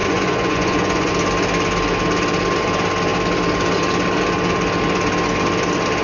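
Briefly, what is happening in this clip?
Cine film projector running: a steady mechanical clatter of the film transport with a constant motor hum underneath.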